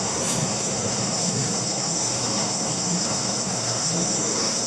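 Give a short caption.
Steady high-pitched insect chirring over a faint low hum.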